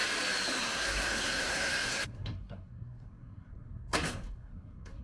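Corded power saw cutting a door rail: a loud, steady hiss that stops abruptly about two seconds in. After that come a few light knocks and, near the end, a brief loud burst as a drill drives a screw into the rail.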